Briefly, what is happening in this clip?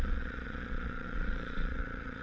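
Honda CRF450 motocross bike's four-stroke single-cylinder engine running and being ridden around a dirt track, heard from a helmet-mounted camera.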